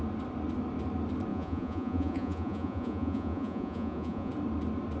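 Quick, even ticking over a steady low hum: a VEVOR 8 kW diesel air heater running, its fuel dosing pump clicking at a regular rate.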